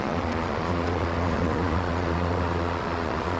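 Steady rush of flowing river water, an even noise with a constant low rumble underneath.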